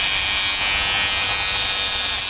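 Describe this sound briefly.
Electric sheep-shearing clippers running with a steady buzzing hum.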